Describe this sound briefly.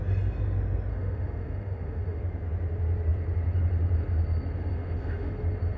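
Diesel-electric freight locomotives approaching slowly, their engines giving a steady low rumble that grows somewhat louder as they near.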